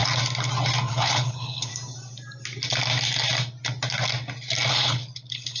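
Small plastic toy pieces and packaging being handled, making crinkling and clicking noises in irregular bursts, over a steady low hum.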